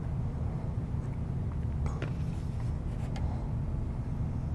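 A steady low rumble with a faint hum, with a few light clicks about two seconds in and again a little after three seconds.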